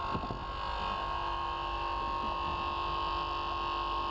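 Steady mechanical drone of an engine-driven hydraulic rescue-tool power unit running, with a constant high whine over a low engine rumble.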